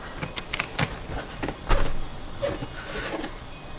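Hands pulling at and turning a large head of cabbage softened in hot water. Its leaves crackle and snap irregularly as they are peeled back from the head.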